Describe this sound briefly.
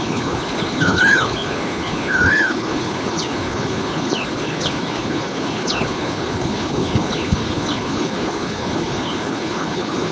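Water gushing steadily from a tube-well pump's outlet pipe into a concrete tank, splashing. Birds call over it.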